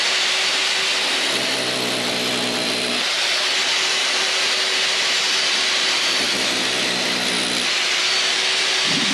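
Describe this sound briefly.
Hammer drill with a chisel bit running continuously as it chips away the face of concrete blockwork.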